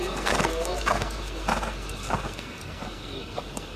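Hoofbeats of a horse cantering on dirt arena footing, a dull thud at each stride, roughly every 0.6 s, growing fainter after the first couple of seconds.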